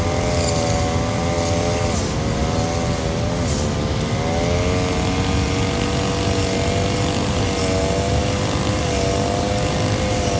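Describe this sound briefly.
Engine-driven brush cutter running steadily at working speed, its engine pitch wavering slightly.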